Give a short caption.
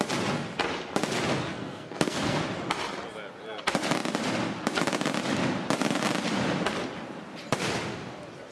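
Aerial fireworks shells bursting in quick succession.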